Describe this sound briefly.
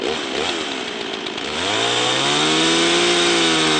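Two-stroke Stihl chainsaw idling.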